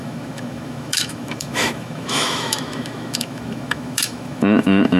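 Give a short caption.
Scattered small clicks and scratches of fingernails prying at the chest panel of a plastic toy robot figure that won't open easily.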